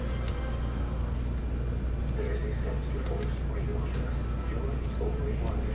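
Low room tone: a steady high-pitched whine and a low hum, with a few faint ticks of baseball cards being handled and sorted.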